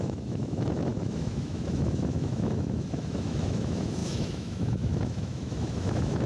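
Wind buffeting the phone's microphone: a loud, uneven low rumble, with a brief high hiss about three and a half seconds in.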